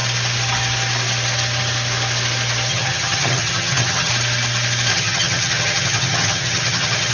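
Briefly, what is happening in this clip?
Washer inspection and sorting machine running.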